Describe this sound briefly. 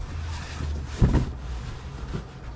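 Lengths of fabric being handled and packed back into a box: rustling, with a handful of sharp knocks and thumps, over a low steady hum.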